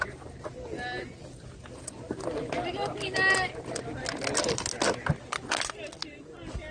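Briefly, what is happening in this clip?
Outdoor youth softball game: scattered calls and chatter from players and onlookers.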